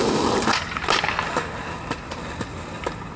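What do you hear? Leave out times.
Skateboard rolling on asphalt.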